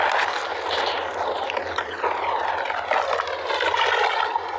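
A mesh fish trap being emptied of live fish into a plastic tub: a few sharp slaps and clicks from the fish and the net, over a steady rushing noise.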